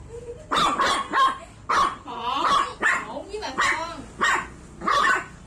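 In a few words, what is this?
dog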